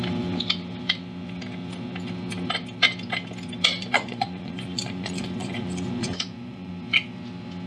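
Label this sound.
spark plug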